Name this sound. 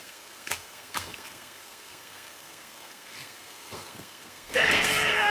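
rain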